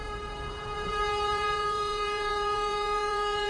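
Pipe organ holding one steady high chord, which swells louder about a second in.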